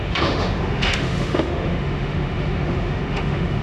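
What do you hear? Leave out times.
Metal tongs clicking against steel food trays.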